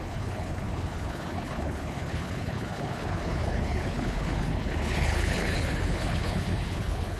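Street traffic: a steady low rumble of cars, taxis and a bus in slow traffic. It swells about halfway through, with a brief hiss just after the middle.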